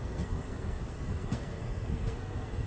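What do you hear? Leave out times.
Trains running side by side on adjacent tracks, heard from the open doorway of a moving coach: a steady low rumble of wheels on rail.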